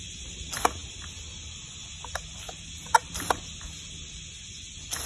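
Garden hose spraying a thin stream of water with a steady hiss, and a few short, sharp clicks and taps over it.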